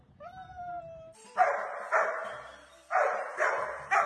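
A dog gives a short drawn-out whine, then barks sharply five times, two barks and then three.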